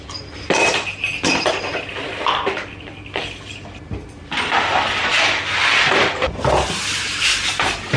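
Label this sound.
toys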